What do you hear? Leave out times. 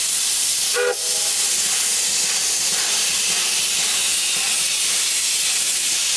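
Soviet Eu-class (Эу) 0-10-0 steam locomotive blowing steam from its cylinder drain cocks: a loud, steady hiss.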